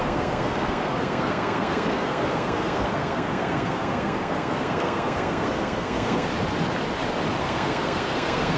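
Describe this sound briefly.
Whitewater rushing over and around rocks in a river rapid, heard from a kayak running it: a steady, loud wash of moving water.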